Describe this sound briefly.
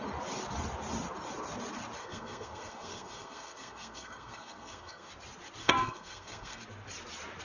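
Metal drill press castings being wiped with a rag and handled on a wooden workbench: rubbing, with several knocks as the parts are moved and set down.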